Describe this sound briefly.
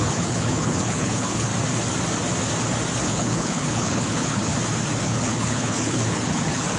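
Heavy downpour: a steady, unbroken hiss of rain on a flooded street, over a constant low rumble.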